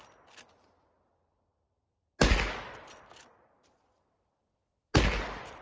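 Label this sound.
rifle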